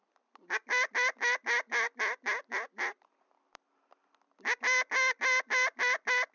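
A hunter's hand-blown waterfowl call: two loud runs of about ten evenly spaced calls each, roughly four a second, with a pause of about a second and a half between them.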